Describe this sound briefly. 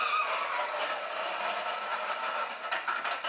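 Toy push lawn mower making its loud mechanical rattling noise as it is pushed, with a few sharp clicks.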